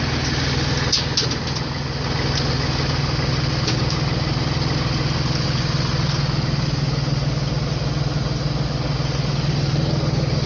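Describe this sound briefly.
Grégoire grape harvester's diesel engine running steadily and loudly close by.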